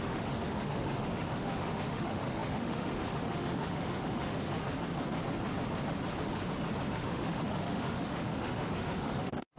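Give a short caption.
Rotating drum carrot washer running: a loud, steady rumble and clatter of carrots tumbling inside the turning drum.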